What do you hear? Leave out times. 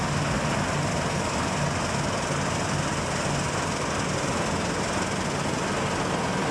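New Holland CR8.80 combine harvester running close by while harvesting grain: its engine and threshing machinery with the rear straw chopper spreading chaff, a loud, steady, dense machine noise.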